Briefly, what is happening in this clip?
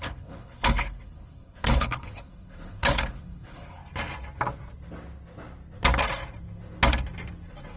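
Tin snips biting through thin brass sheet, giving a run of small crisp clicks.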